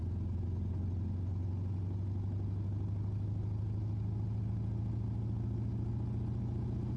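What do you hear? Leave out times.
Volkswagen Fusca (Beetle) air-cooled flat-four engine running while driving, heard from inside the cabin.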